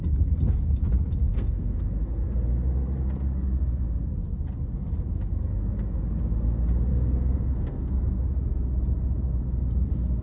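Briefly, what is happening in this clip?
Steady low rumble of a car driving along an open road, heard from inside the cabin: engine and tyre noise.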